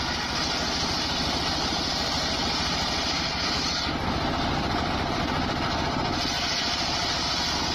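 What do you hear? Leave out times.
Large circular table saw running steadily while its blade rips lengthwise through mahogany boards.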